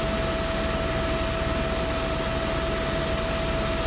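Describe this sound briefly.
Eurocopter AS350 A-Star single-turbine helicopter in cruising flight, heard from on board: a steady rush of engine and rotor noise with a constant whine running through it.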